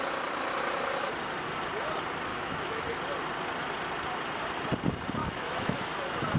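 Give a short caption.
Outdoor vehicle noise: heavy vehicle engines running, with voices in the background.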